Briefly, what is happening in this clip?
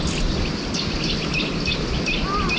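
Small birds calling faintly over a low, steady outdoor background.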